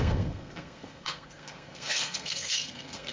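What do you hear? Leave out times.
Keys jangling while a front door is opened and closed.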